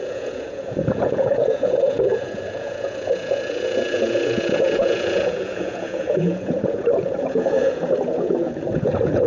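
Underwater bubbling and gurgling from a scuba diver's exhaled air, heard through the camera's underwater housing. It swells about a second in and again near the end.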